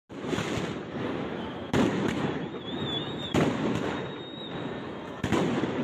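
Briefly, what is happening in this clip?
Fireworks going off densely.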